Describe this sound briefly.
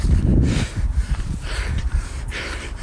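A man breathing hard and gasping after sprinting a full flight of stairs without a break. The breaths are loud and irregular.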